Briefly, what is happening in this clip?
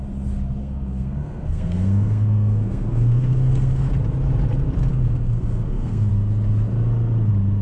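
Ford Ranger pickup's engine heard from inside the cab while driving over sand.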